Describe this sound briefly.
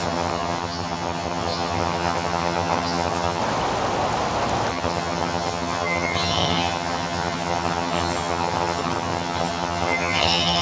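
Steady, even rushing background noise, rain-like.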